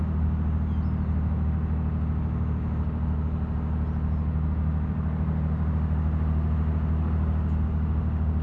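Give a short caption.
A fishing trawler's diesel engine running steadily under way, a deep even hum, with sea water rushing past the hull.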